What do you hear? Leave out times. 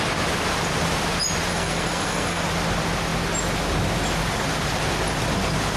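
Steady outdoor ambience.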